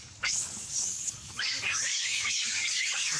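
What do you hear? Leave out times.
Macaques screaming during a fight: harsh, shrill screeches that run almost without a break, dropping off briefly a few times.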